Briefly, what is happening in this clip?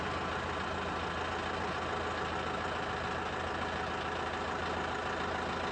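Mahindra 8560 tractor's diesel engine running steadily under load while the front loader's hydraulics lift against a chained-down semi truck. It starts abruptly and holds loud and even throughout.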